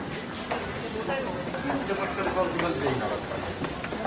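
Footsteps clicking on a hard floor, a step every half second or so, with faint voices of other people talking in the background.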